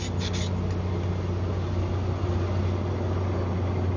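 A few quick metal-on-metal scraping strokes at the knuckle of a rolled sheet-metal hinge, stopping about half a second in. A steady low hum of background noise follows.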